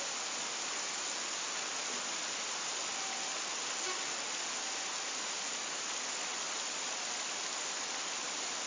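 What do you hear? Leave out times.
Heavy rain pouring down in a steady, loud hiss.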